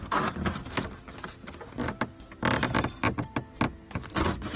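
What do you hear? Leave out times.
Plastic dash pad being pried and worked loose by hand from its snap-in clips: irregular knocks, creaks and scrapes of hard plastic trim.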